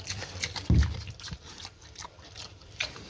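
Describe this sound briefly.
A pig chewing and biting into pumpkin, a steady run of wet smacks and small crunches.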